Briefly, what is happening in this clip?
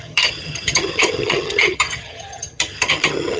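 Adjustable wrench clicking against a chrome wall mixer's metal fittings as its nuts are tightened: a run of sharp, irregular metal clicks.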